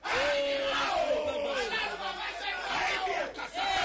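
A man crying out loud, fervent prayer in several long, drawn-out shouts, each holding a pitch and then falling away.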